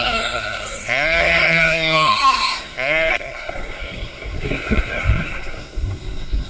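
Sheep bleating: several long, wavering bleats one after another. A low, fast pulsing sound joins underneath in the second half.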